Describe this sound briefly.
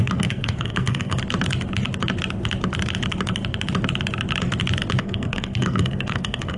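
Continuous typing on an Obliterated75 SE mechanical keyboard with lubed Alpaca linear switches, an FR4 plate and GMK Hyperfuse ABS keycaps: a steady, dense stream of key clicks and bottom-outs.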